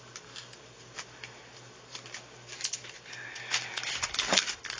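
Scissors snipping through the thin clear plastic cover film of a diamond painting: a string of short, irregular snips that come more often and louder in the second half, with some crinkling of the plastic.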